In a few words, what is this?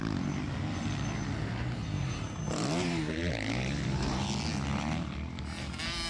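dirt bike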